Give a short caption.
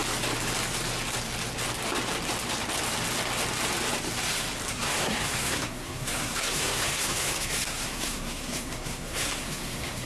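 Plastic salad bag crinkling and rustling as it is handled, with lettuce shaken out of it into a plastic bowl. A low steady hum runs underneath.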